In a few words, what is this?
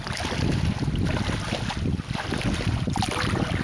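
wind and water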